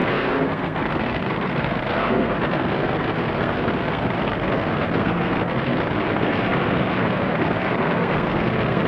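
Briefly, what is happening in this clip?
Two supercharged V8 funny cars launching and racing side by side down a drag strip at full throttle, a loud, dense engine noise.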